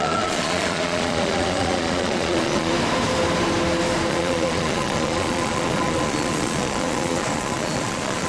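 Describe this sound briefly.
Electric train running on the line.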